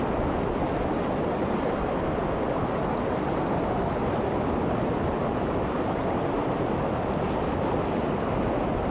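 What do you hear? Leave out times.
River water rushing steadily over a rocky riverbed, loud and unchanging.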